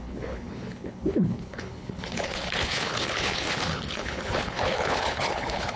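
Paper sandwich wrapper crinkling and rustling as it is handled, starting a little over one and a half seconds in and lasting about four seconds. It comes after a brief low sound about a second in.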